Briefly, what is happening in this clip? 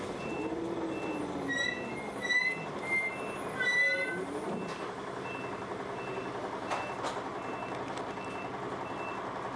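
Dennis Arrow double-decker bus under way, heard from inside the cabin: its diesel engine and ZF automatic gearbox running steadily.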